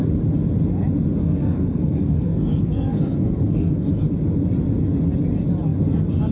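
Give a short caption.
Boeing 737-700's CFM56-7 turbofan engines at takeoff thrust, heard inside the cabin: a loud, steady noise weighted to the low end, running through the takeoff roll and into the climb after liftoff.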